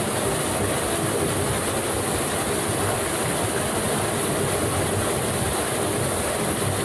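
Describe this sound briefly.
Waterfall spilling into a shallow creek pool: a steady, even rush of water.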